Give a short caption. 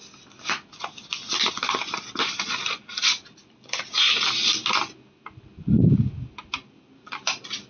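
Banknotes and red paper envelopes being handled: repeated rustling and crinkling as notes are folded and slid into the envelopes, with a few dull bumps on the table in between.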